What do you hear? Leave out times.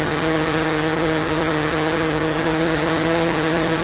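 Rushing wind noise.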